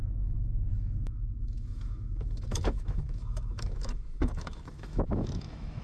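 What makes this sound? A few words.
car engine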